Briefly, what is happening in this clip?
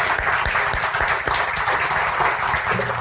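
Audience applauding.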